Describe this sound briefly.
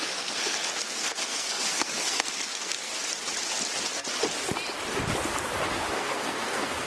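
Water splashing and sloshing around a bamboo raft being towed through a shallow river.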